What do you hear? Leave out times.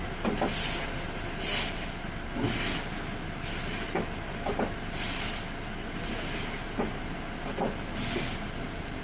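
Broom sweeping dry fallen leaves on concrete into a dustpan.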